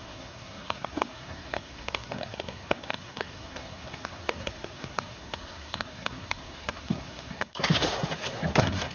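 Steady rain hissing with scattered sharp drop ticks. Near the end a louder burst of rustling and thumps as someone climbs into a car.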